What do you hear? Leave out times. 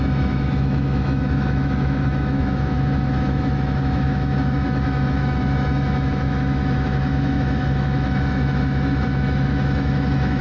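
Steady drone of a ship's machinery: a strong low hum with several steady tones above it, unchanging throughout.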